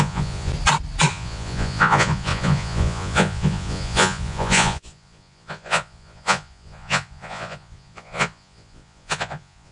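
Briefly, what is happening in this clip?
Hard plastic toy kitchen pieces being handled.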